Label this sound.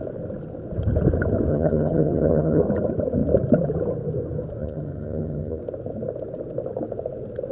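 scuba regulator bubbles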